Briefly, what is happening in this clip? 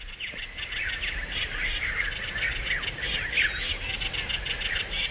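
A chorus of small songbirds chirping and trilling continuously, with many overlapping calls and a few longer warbled phrases.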